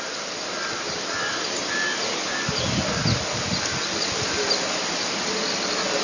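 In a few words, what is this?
insect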